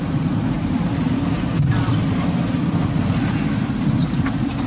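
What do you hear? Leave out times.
Steady low rumble of a van's engine and tyres heard from inside the cabin while driving a winding paved mountain road.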